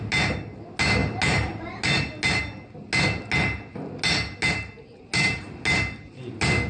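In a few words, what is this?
anvil hammering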